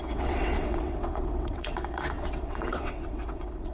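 Light clicks and taps of hands handling a small cardboard box, with a few sharp ticks around the middle.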